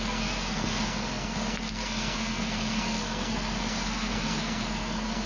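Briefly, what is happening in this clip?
Beef sizzling steadily as it fries in a hot pan, over a constant low hum.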